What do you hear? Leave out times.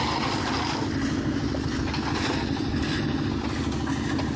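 A small engine running steadily at a constant speed, with a rapid, even beat.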